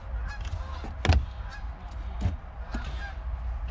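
A few sharp clicks as bare power-seat harness wires are touched to the terminals of a cordless-drill battery, the loudest about a second in and another past the middle, over a steady low rumble.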